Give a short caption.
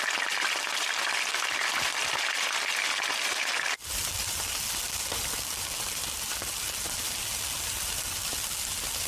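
Hot oil frying hard in a wok, a dense crackle of many sharp pops over a steady sizzle.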